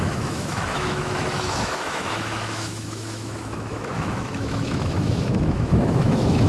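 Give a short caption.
Wind rushing over the microphone of a camera carried by a moving skier, mixed with the hiss and scrape of skis sliding on snow.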